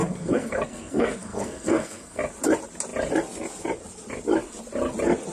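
Yorkshire pigs grunting during nursing, as the piglets suckle at the sow: a steady run of short grunts, about three a second.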